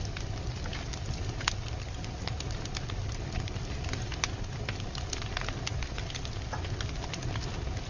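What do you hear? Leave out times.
Wood fire crackling in a fireplace.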